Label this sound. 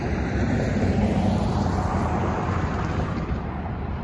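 crossing bell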